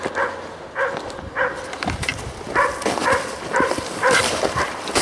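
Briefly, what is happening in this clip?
Hunting dog bay-barking at a wounded wild boar, short barks in quick runs that mark the dog holding the boar at bay.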